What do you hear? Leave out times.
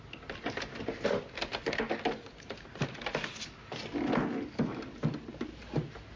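Cardboard box and packing being handled as a small portable television is unpacked.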